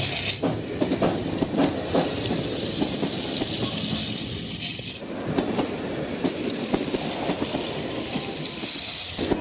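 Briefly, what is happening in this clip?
Rail King toy train set running along its track, giving a steady mechanical running noise from the small locomotive and its wagons.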